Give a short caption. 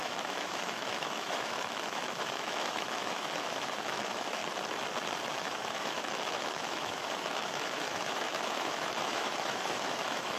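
Steady rain falling on pavement and grass.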